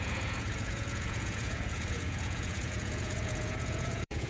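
A steady low engine rumble, as of an engine idling, with a faint thin tone drifting slightly upward over the middle. The sound cuts out completely for a moment near the end.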